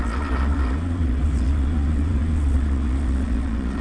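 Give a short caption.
Passenger ferry's engines running at cruising speed: a loud, steady, deep drone with an even hum above it that does not change through the crossing.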